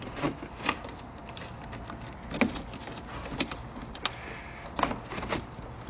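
Handling sounds of a trunk-lid liner being fitted: scattered light clicks and knocks, about eight in all, as hands press the felt panel and plastic emergency release handle into place, with a brief rustle near the end. A steady low hum runs underneath.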